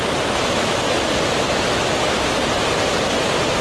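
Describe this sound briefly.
Mountain valley stream rushing steadily, an unbroken wash of water noise.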